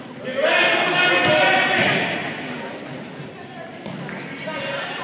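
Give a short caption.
Youth basketball game in an echoing gym: the ball bouncing, sneakers squeaking on the hardwood, and spectators calling out and cheering in bursts.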